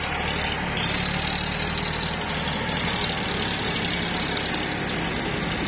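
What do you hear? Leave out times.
Diesel engines running steadily: a Sonalika DI 740 III tractor's engine close by, with a JCB backhoe loader's diesel working behind it.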